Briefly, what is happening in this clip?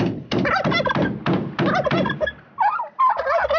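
Turkey gobbling in three rapid warbling bursts, over a run of sharp knocks and clicks.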